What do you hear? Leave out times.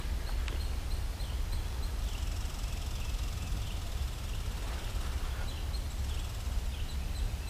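Winter woodland ambience.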